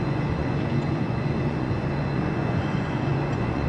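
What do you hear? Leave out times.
Steady background hum, like a running appliance.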